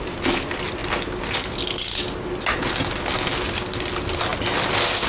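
Clear plastic bag crinkling and rustling as it is cut open and slid off a laptop, with sharper crackles about half a second, two seconds and five seconds in.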